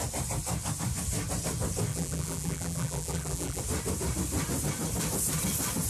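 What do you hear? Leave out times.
A train running.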